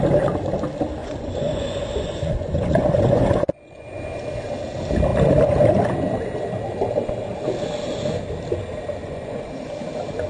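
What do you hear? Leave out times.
Scuba diver breathing through a regulator underwater: a short hiss of each inhaled breath.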